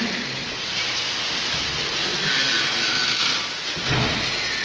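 1894 Hathorn Davey steam pumping engine running slowly: a hiss of steam about two and a half seconds in and a heavy knock just after four seconds, over the steady noise of the running machinery.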